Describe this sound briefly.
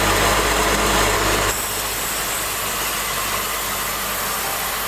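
Electric band sawmill running steadily with a low hum while its blade saws a board off a log.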